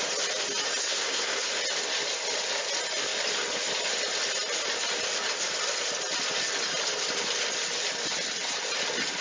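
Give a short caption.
Hammer mill running empty, with no material being fed in: a steady, loud, even machine noise with no distinct impacts.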